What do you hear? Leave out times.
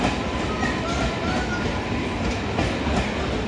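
Three-phase MEMU electric train running along the platform and slowing to a stop, a steady rumble of wheels and coaches with rail clicks.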